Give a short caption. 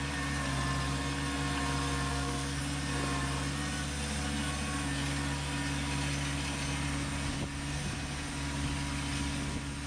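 Kubota B3200 compact tractor's three-cylinder diesel engine running steadily while it works a front loader in gravel.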